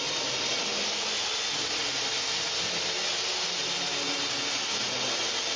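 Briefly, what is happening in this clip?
Parrot AR.Drone quadcopter's four electric rotors whirring steadily in flight: an even, high hiss with a faint whine.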